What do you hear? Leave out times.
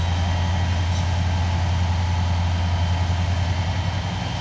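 Diesel-electric freight locomotives rolling slowly past, their engines running with a steady low drone.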